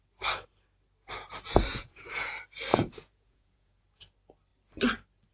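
Heavy, forceful breaths of a person doing push-ups near the end of a long set, tired: several sharp exhales, with a longer, louder run of breaths in the middle.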